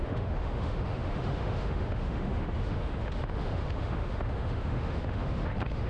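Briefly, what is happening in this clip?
Wind buffeting the microphone of a skier's camera during a fast downhill run, mixed with skis running over packed, groomed snow.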